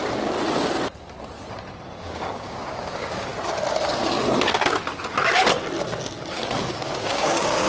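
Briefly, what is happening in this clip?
Skateboard wheels rolling over concrete and asphalt, broken by several sharp clacks of the board popping and landing.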